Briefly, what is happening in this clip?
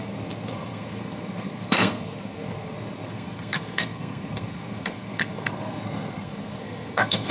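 Metal parts of a tractor starter motor clinking and knocking as the yoke is handled and fitted onto the drive-end housing during reassembly.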